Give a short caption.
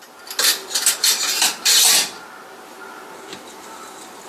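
Kitchenware clattering: utensils clinking and scraping against dishes or pans, in several short bursts.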